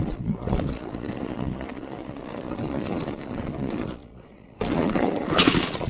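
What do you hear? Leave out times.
Mountain bike descending a rough, rocky forest trail: tyres rumbling and crunching over dirt and rocks, with the bike rattling and knocking over bumps.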